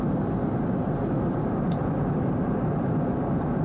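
Steady airliner cabin noise in flight: the continuous low rush of the jet engines and airflow. A faint click comes about two seconds in.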